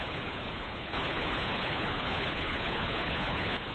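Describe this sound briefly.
Loud steady rushing noise of wind buffeting the microphone on an open boat at sea.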